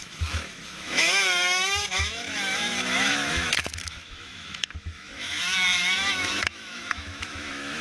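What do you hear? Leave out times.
Motocross bike engine under race load, heard close up, revving up and dropping back again and again as the rider accelerates and shifts. Repeated short low thumps run underneath.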